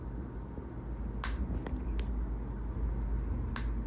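A few sharp, faint clicks over a low steady hum, the clearest about one and a half seconds in and near the end.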